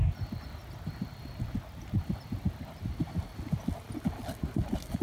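Horse's hooves thudding on grass turf at a canter, a quick rhythmic run of dull hoofbeats growing louder toward the end. A brief wind rumble on the microphone at the very start.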